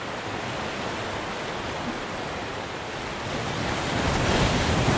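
Sea surf: waves breaking and washing over a shallow rocky reef, a steady rush that swells louder about four seconds in.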